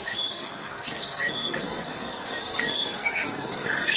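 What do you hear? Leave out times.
Chorus of birds and insects from field recordings.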